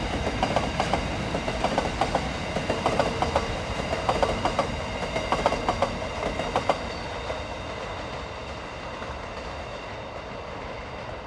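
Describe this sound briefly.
Empty coal hopper wagons of a freight train rolling past, their wheels clacking over rail joints in a repeating rhythm over a steady rumble, with a faint steady high whine.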